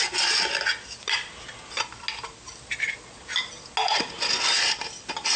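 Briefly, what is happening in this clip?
A small metal alcohol burner being handled: scattered light metallic clinks and taps.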